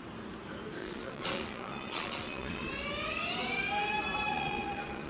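R188 subway train pulling out of the station: the traction motors give a rising whine from about two and a half seconds in that then levels off, over a steady rumble. A few brief clicks come shortly before the whine starts.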